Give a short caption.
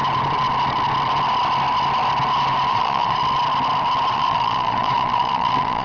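Car driving along a road, heard from inside: a loud, steady high-pitched whine over a low, even engine hum.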